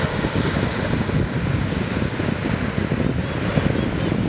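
Wind buffeting the microphone in a loud, fluttering low rumble over the steady wash of ocean surf.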